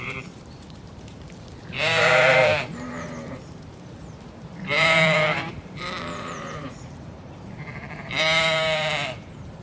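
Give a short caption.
Zwartbles sheep bleating.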